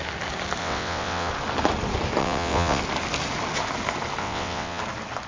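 Crunching and rustling of footsteps through dry grass and gravel: a dense crackle of small snaps that starts suddenly and holds fairly steady.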